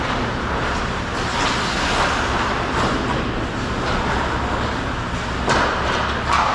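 Ice hockey play on a rink: a steady scraping noise of skates on ice over a low rumble, with a few sharp clacks, the loudest about five seconds in and another about a second later.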